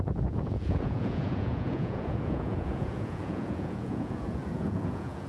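Thunder rumbling over heavy, steady rain. The rumble is loudest early on and slowly dies away.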